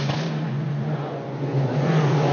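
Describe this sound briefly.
Lancia Delta HF Integrale Group A rally cars' turbocharged four-cylinder engines revving hard. The pitch climbs, breaks at each gear change, and dips low under braking before climbing again.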